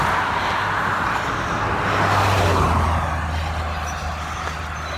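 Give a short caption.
Cars passing on the road close by, their tyre noise swelling and fading.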